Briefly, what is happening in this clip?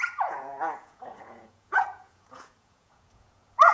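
Dogs barking and yelping in bursts as a German Shepherd puppy and a Doberman play-fight over a rope: about six high-pitched barks.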